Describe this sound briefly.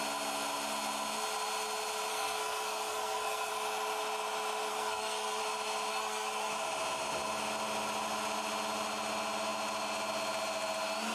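CNC-Step portal milling machine running its program, the spindle and cutter milling through a 4 mm hard PVC sheet. A steady, loud machine noise.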